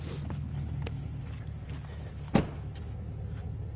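Pickup truck engine idling, a low steady hum, with footsteps on dirt and one sharp knock about two and a half seconds in.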